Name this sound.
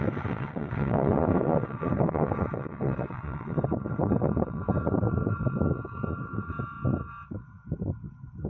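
train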